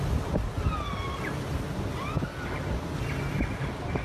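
Choppy floodwater surging and sloshing through a flooded street, with wind gusting on the microphone. Sharp knocks sound about three times, and short high squeaks that slide up and down in pitch come and go.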